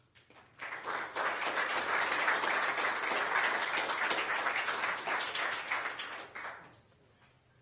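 Audience applauding: a crowd's clapping starts about half a second in, holds steady for about six seconds, then dies away.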